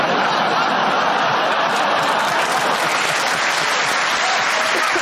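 Studio audience applauding steadily, an unbroken round of clapping.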